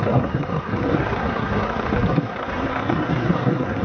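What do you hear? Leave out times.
Kenworth heavy wrecker's diesel engine idling steadily.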